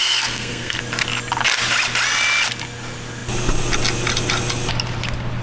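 Cordless drill-driver spinning a socket in two short whirs, each rising and falling in pitch, as it runs out bolts on top of an engine. Then comes a run of small metallic clicks and clinks as the loosened parts are handled.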